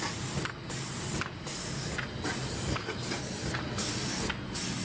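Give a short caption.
Automatic sheet-feeding board laminating machine running.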